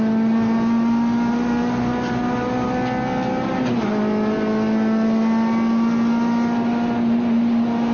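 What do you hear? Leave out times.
Honda Civic EG race car's four-cylinder engine heard from inside the stripped cabin, running hard at high revs with a fairly steady pitch.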